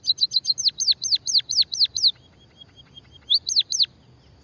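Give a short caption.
White-headed munia singing.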